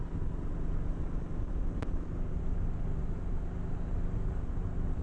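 Motorcycle engine running steadily at cruising speed under a dense low rush of wind and road noise. Two sharp ticks come through, about half a second and two seconds in.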